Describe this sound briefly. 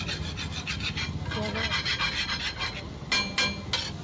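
Metal spatula scraping and clattering rapidly on a large flat iron griddle as it turns a heap of noodles, with a frying sizzle underneath.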